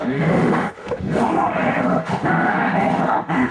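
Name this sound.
dog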